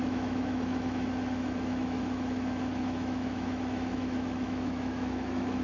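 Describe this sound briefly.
Heavy diesel engines of a dump truck and a Volvo asphalt paver running steadily at constant speed with a strong, even hum while the dump bed is raised to tip its load into the paver.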